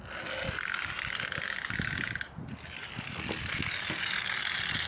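Small toy car's gearing whirring with fast clicking for about two seconds, then after a short break a steadier whirr as the car runs by itself across concrete paving.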